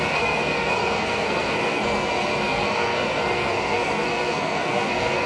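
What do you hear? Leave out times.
Steady jet aircraft noise: a constant rushing roar with a high whine held on one pitch, not changing in level.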